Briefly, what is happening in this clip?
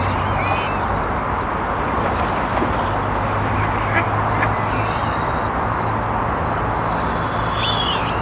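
Many short, high chirping bird calls over a steady rushing noise.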